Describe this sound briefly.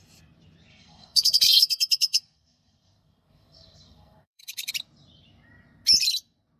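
Lovebirds calling: sharp, high single chirps scattered through.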